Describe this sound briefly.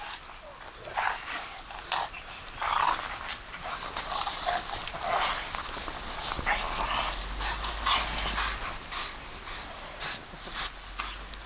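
Newfoundland dog making short, irregular vocal noises during rough play, mixed with scuffling in snow.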